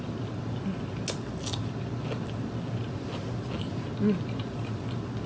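A person chewing a mouthful of burger close to the microphone, with soft wet mouth clicks and smacks, and a brief closed-mouth hum about three-quarters of the way through.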